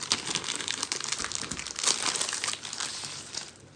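Clear plastic packaging bag crinkling and rustling in irregular crackles as a rolled canvas is slid out of it and handled. It goes almost quiet shortly before the end, then gives one short click.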